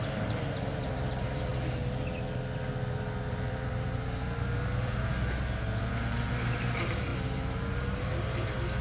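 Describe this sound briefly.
Insects trilling in a steady high drone.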